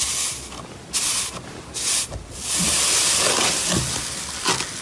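Hands squishing and pressing into thick green slime in a glass dish: a run of airy, hissing squishes as air is pushed out of it, with a few sharp pops near the end.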